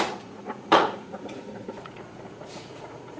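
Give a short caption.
Kitchen dishes and a spoon clattering.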